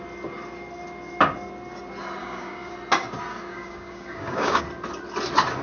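Kitchen handling clatter: two sharp knocks of dishes or utensils set down on a counter, then a few quicker rattling knocks near the end, over a steady hum.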